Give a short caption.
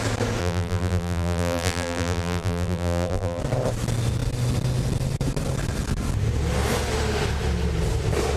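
Ford Focus RS turbocharged five-cylinder engines revving hard in a road tunnel.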